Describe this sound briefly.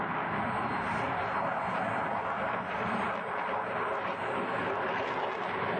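F-16 Fighting Falcon fighter jet's Pratt & Whitney F100 turbofan, a loud, steady rushing jet noise as the aircraft flies display manoeuvres overhead.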